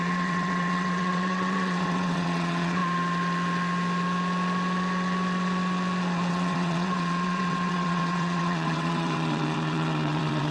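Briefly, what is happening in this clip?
A 2008 Yamaha FZ6's 600 cc inline-four engine running hard on track, heard from onboard.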